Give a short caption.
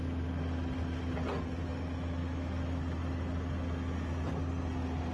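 A Kubota SVL75-2 compact track loader's 74 hp Kubota diesel engine running.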